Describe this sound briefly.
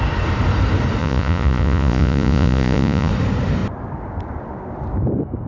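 Amtrak Superliner double-deck passenger cars rolling past at close range: a loud, steady rumble and rush of wheels on rail.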